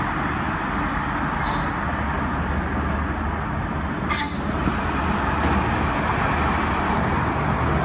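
Steady roar of busy highway traffic beside the rail line, with a Washington Metro train approaching on the tracks and growing slightly louder near the end. Two brief high-pitched clicks, about 1.5 and 4.1 seconds in.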